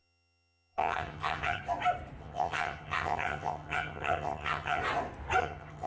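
Dog barking in play, a quick run of short barks about two to three a second, after a brief drop-out just under half a second in.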